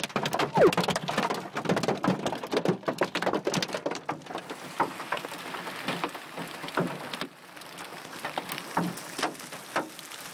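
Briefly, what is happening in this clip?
Heavy hail hammering a car, a dense, loud clatter of hard hailstone impacts.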